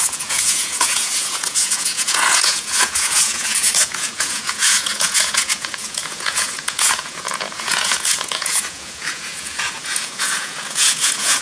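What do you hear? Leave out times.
Hands handling and unfolding a stiff cardboard packaging sleeve.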